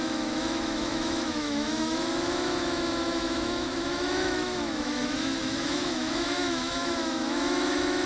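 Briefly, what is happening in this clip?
Brushless motors and propellers of a TenTech Thug 250 FPV quadcopter, heard from its onboard camera, whining steadily with the pitch rising and falling as the throttle changes.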